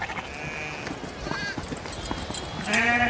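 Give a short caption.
Sheep bleating several times with quavering calls.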